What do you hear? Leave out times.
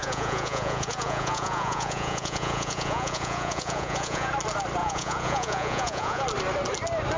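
Racing horse's hooves beating fast and steadily on a paved road as it trots pulling a two-wheeled rekla cart.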